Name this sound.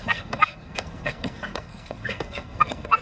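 dog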